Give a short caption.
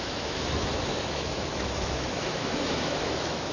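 Sea waves breaking and washing up a sandy beach.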